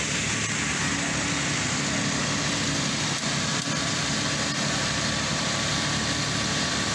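Steady din of heavy construction machinery on a night concrete pour, diesel engines running without let-up, with a low steady hum under it.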